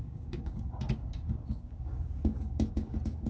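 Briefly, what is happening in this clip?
Light, irregular taps and clicks on a glass pane.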